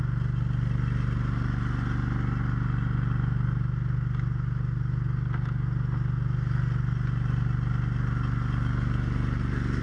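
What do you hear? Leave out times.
Brush truck's fire pump and its engine running steadily while pumping, a loud, unchanging drone. A few faint clicks and clatters come over it.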